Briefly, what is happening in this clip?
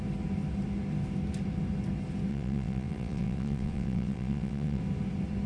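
Boeing 737-900 cabin noise while taxiing: the CFM56 engines at idle give a steady low hum and rumble.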